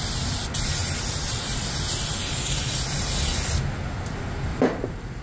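Aerosol can of brake cleaner spraying in a steady hiss onto a bare rear wheel hub, stopping about three and a half seconds in. A single short knock follows near the end.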